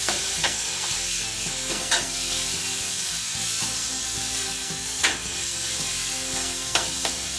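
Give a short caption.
Sliced pork and garlic sizzling in a metal wok while being stir-fried, with a steady high hiss.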